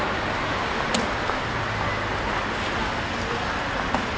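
City street ambience: a steady hum of road traffic, with a couple of faint clicks.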